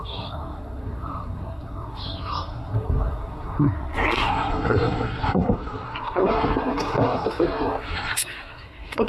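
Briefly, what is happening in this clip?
Water splashing and knocks on a wooden canoe's hull as a small hooked fish is played and landed in the boat.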